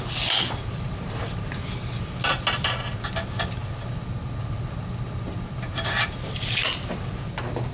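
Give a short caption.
A steel tape measure is hooked onto a metal mounting bracket and drawn out by hand, making short bursts of metallic clicks, rattles and rubbing. There are four bursts.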